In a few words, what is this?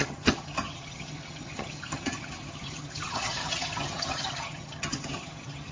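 tap water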